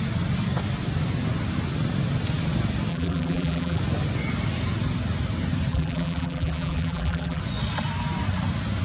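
Steady outdoor background ambience: a constant low rumble under a continuous high-pitched insect drone, with no monkey calls standing out.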